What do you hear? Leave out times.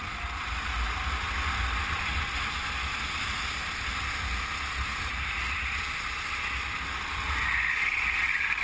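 Go-kart engine running hard during a race, its pitch rising and falling with the throttle and louder in two stretches, over a steady low rumble of wind on the microphone.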